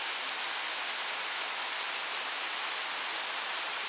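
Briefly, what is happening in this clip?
Thunderstorm rain falling steadily on trees and lawn, an even hiss with a few scattered drop ticks.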